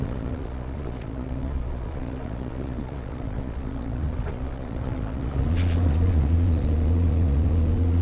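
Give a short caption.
A boat's outboard motor running across the lake: a steady engine tone under the rush of wind and water.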